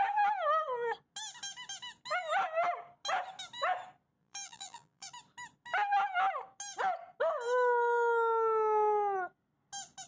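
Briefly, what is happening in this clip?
Wolfdog puppy vocalising: a string of short whines and yips that rise and fall in pitch.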